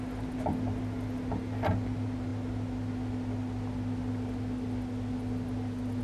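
Steady low hum of a boat motor, with two short knocks about a second and one and a half seconds in.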